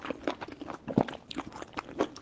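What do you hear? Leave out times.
Close-miked eating of wide glass noodles in a thick spicy sauce: wet slurping and chewing, with a dense, irregular run of mouth clicks and smacks.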